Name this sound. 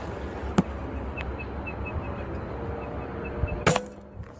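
air rifle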